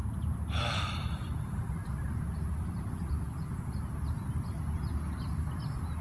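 A man breathing audibly twice during a yoga breathing exercise, each breath a short rush of air lasting about half a second: one about a second in and one near the end. Under the breaths is a steady low rumble, with a faint high whine and a few faint bird chirps.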